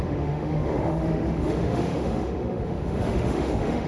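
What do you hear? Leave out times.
London Underground Bakerloo line 1972 Stock train pulling out of the platform and moving away, with the steady running noise of its motors and wheels filling the tiled station.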